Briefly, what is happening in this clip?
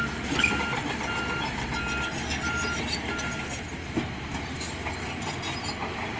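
Heavy construction machinery running with its diesel engines, while a reversing alarm beeps at a steady pitch in stretches.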